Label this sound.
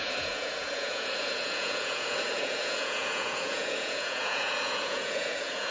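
vacuum cleaner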